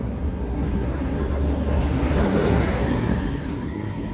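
An intercity coach bus driving past at road speed. Its engine and tyre noise build to a peak about halfway through, then fade as it moves away.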